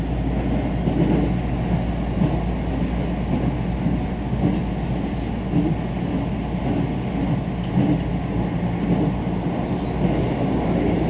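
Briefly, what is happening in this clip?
Tokaido Shinkansen train running at speed, heard inside the passenger cabin as a steady rumble.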